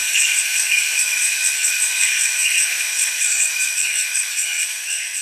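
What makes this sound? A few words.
katydid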